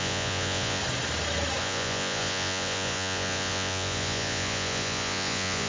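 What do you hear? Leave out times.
Holden Commodore 3.6-litre V6 engine, with 186,911 km on it, idling steadily in the car with the bonnet open.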